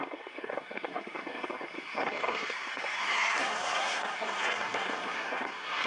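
Boeing 737-700's CFM56-7 turbofan engines at takeoff thrust as the airliner lifts off and climbs out: loud, rough jet noise with a steady high whine that fades out a little over halfway through, the noise loudest around that point.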